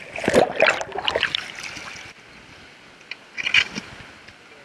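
Water splashing and sloshing around a landing net holding a netted fish: a run of irregular splashes in the first two seconds, then one more brief splash a little before the four-second mark.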